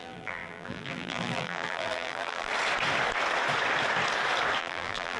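Audience applauding, building over the first two seconds into steady clapping.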